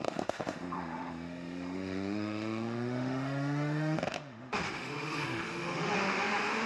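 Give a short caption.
R5 rally cars, among them a Hyundai i20 and a Skoda Fabia, driven flat out on a stage: their turbocharged four-cylinder engines rev up and drop again and again through gear changes and lifts, over a constant hiss of tyres and thrown gravel. Several passes follow one another.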